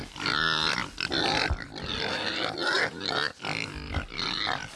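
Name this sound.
pig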